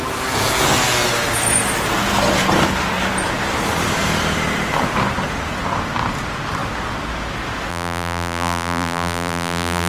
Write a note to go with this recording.
Traffic Sound, Zoom H4n + Rode NT4